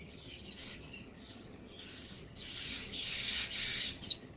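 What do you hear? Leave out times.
Eastern kingbird nestlings begging at the nest.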